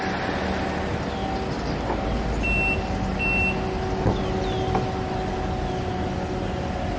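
An engine running steadily with a constant drone, with two short high beeps about two and a half seconds in.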